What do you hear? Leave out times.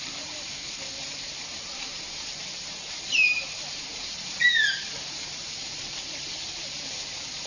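Steady hiss of rushing water from a waterfall into a pool.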